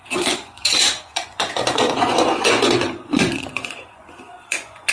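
Aluminium pressure cooker lid being fitted and clamped shut: a run of uneven metal clinks and knocks, then a few lighter clicks near the end.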